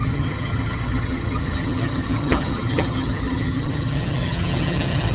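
Engine of a small aircraft tow tractor running steadily as it pulls a jet trainer, getting louder about four seconds in, with two faint clicks midway.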